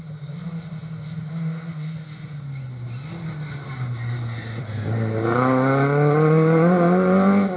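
Rally car engine at high revs approaching, growing steadily louder over several seconds. It is loudest in the last few seconds, its pitch climbing, then dipping briefly near the end.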